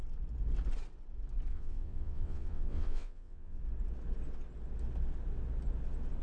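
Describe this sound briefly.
Steady low rumble of a camper van driving along a highway: road and running noise, with two brief dips in loudness.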